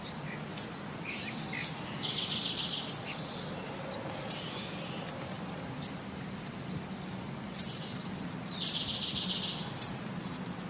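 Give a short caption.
Birds chirping.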